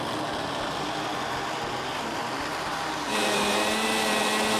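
Electric countertop blender switched on and running, grinding shallots, garlic, candlenuts and nutmeg with a little water into a spice paste. About three seconds in it gets louder and settles into a steadier, higher whine.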